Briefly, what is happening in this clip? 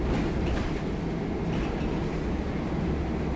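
Scania L94UB single-deck bus heard from inside the saloon while under way: steady diesel engine and road rumble, with a few short knocks and rattles scattered through it.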